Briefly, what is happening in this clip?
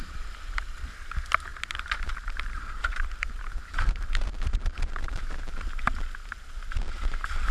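Mountain bike descending a rough dirt trail at speed: wind rumbling on the camera's microphone, with frequent sharp rattles and knocks from the bike jolting over rocks and ruts.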